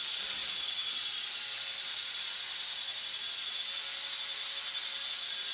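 Small 3D-printed six-legged walking robot running, its N20 gear motor spinning a plastic worm gear and leg linkages. The result is a steady, mostly high-pitched mechanical whir with a fine ratcheting chatter of gears.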